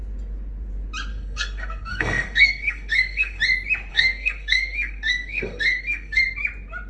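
Cockatiel whistling a quick run of repeated chirps, about two to three a second, each a short note that bends in pitch; it starts about a second in and stops shortly before the end. Two brief knocks sound among the chirps.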